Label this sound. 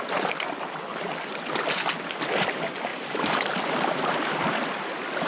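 water lapping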